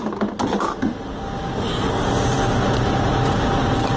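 A quick run of light clicks and knocks in the first second, then a steady background hum with a faint high whine.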